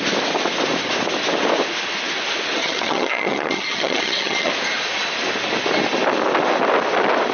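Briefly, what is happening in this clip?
Loaded freight train of tank cars rolling past, its steel wheels clicking irregularly over the rail joints over a steady rumble.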